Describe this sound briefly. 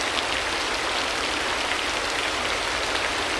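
Steady rain: an even hiss with scattered small drop ticks.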